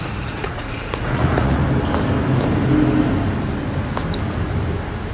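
A man snapping his fingers several times: sharp snaps about every half second at first, then two more spaced farther apart, the last one the loudest, over a low steady background hum.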